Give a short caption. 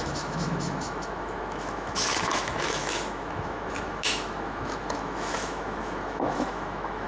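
Paper rustling as the pages of a spiral-bound notebook are handled and turned, with scattered light knocks on the desk, over a steady hiss.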